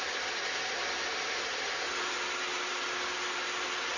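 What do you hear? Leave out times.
Vevor 12.5-inch benchtop thickness planer running, with its two-blade cutterhead spinning.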